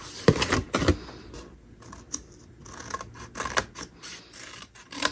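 Paper snips cutting green cardstock: a handful of short, separate snips as the blades close through the card along its score lines.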